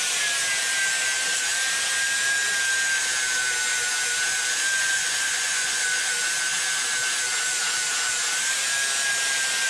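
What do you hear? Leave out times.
Electric angle grinder grinding rust off a steel hitch plate down to bare metal for welding: a steady, gritty grinding noise with a high whine.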